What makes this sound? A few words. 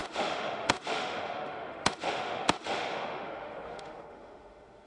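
rifle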